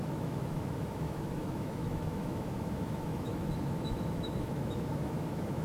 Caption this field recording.
The ambiance of deep night, silent city noise, some (drunk?) french men approaching under the building passage and proceeding further in the distance. Nice morphing of ambiance from the distance, under the passage, echoes in the square. Recorded with Zoom H4